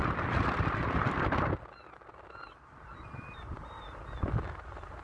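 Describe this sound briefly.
Outdoor ambience that changes abruptly several times.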